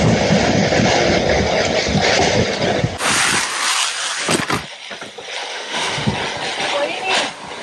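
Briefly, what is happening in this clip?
Gale-force wind and rain on a moored sailboat.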